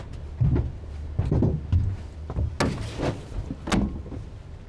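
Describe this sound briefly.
Clunks and sharp knocks in the cab of a vintage bus as someone climbs into the driver's seat.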